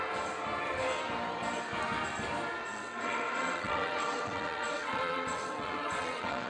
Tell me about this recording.
After the Maienzug, people are strolling through the city, listening to bands, which are playing now rather light tunes.